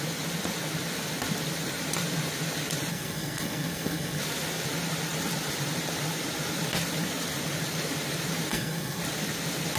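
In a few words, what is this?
knocking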